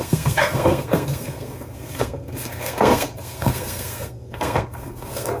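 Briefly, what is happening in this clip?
Cardboard box being handled and opened, its flaps scraping and rustling, with a string of knocks and clatters as the empty plastic toiletry bottles inside shift and bump.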